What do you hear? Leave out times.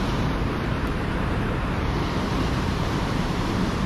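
Whitewater of a river cascading through a rocky gorge, a steady unbroken rush of water.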